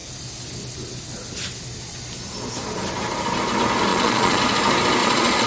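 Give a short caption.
Roll-In TF1420 pneumatic-feed vertical bandsaw running.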